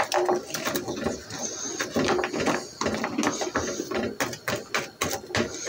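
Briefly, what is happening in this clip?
Wooden spatula stirring and scraping raw pelmeni around a frying pan: quiet, irregular clicks and scrapes as the dumplings knock against each other and the pan.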